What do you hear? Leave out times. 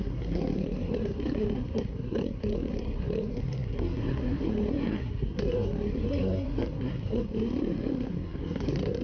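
Four-stroke enduro dirt bike's engine running under constantly changing throttle, heard from the rider's helmet, with frequent clattering knocks from the bike over rough ground.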